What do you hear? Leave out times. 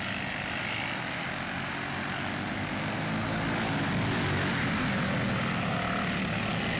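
Race car engines running flat out in a pack around a dirt oval.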